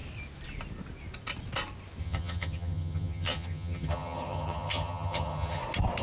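Light metal clinks as a gas lantern's handle is fitted, over the crackle of a campfire. About three and a half seconds in, a steady hiss of gas from the lantern starts. Two sharp clicks follow as the lantern is lit.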